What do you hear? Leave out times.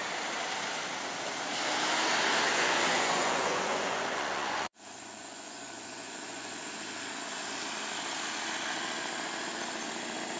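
Scania R580 truck's V8 diesel pulling a lowboy trailer loaded with an excavator, engine and tyre noise swelling loud as the rig passes close.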